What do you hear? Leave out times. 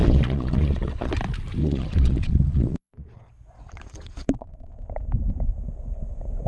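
Muffled underwater rumble and sloshing, with scattered clicks, from lake water moved by a hand and a landing net as a trout is released, heard through a submerged microphone.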